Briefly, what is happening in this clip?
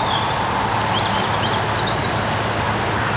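Distant electric locomotive hauling a train on the approach: a steady low hum that slowly grows louder. Small birds trill and chirp over it.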